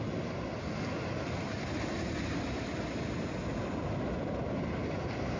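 Steady wash of surf on the beach, mixed with wind noise on the microphone.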